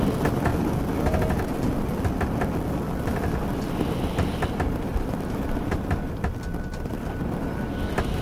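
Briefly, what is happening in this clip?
Layered ambience of steady rain and the low rumble of a boat.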